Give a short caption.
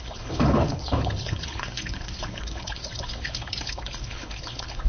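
Handling noises from an old aluminium boat being picked through.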